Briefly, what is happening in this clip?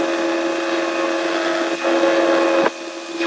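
Heavy truck engine running steadily, a constant hum with a few held tones and no deep rumble.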